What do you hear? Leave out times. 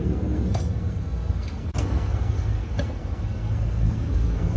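Cleaver chopping raw chicken on a wooden chopping board.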